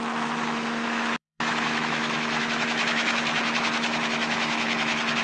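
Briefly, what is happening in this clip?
A vehicle engine running steadily and loudly, with a hiss over a low hum.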